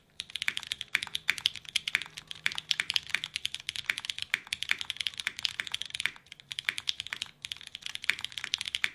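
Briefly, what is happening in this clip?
Fast, continuous typing on a Unikorn R2.2 mechanical keyboard: an aluminium plate in an X-Ring mount, lubed and filmed Cherry MX Black linear switches with 60 g springs, and GMK KA 1953 keycaps.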